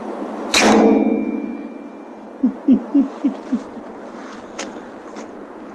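A single sharp air rifle shot about half a second in, from an Air Arms S510 .22 pre-charged pneumatic, followed by a ringing tail that dies away over about a second and a half. Five short low falling sounds follow in quick succession, then a few faint clicks.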